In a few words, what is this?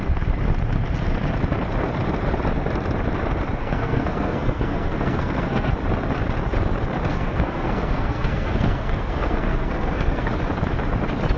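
roller coaster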